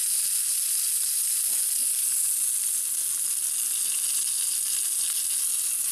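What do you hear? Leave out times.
Rump steaks searing in a hot frying pan, a steady sizzle of meat, fat and oil.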